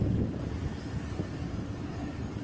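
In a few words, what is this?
bus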